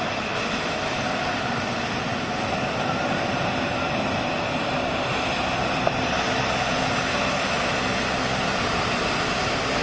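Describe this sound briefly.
Motorboat engine running steadily at speed while towing, with rushing water from the wake. The engine's pitch wavers slightly up and down.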